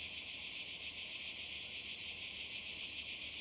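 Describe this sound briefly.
Chorus of cicadas singing in a steady, unbroken high-pitched buzz.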